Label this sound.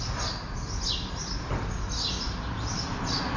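cat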